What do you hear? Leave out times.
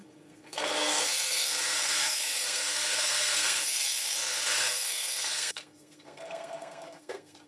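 Table saw cutting small wooden pieces.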